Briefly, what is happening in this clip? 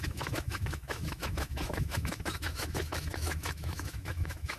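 Quick footsteps on a flagstone path, a rapid, uneven run of scuffs and taps.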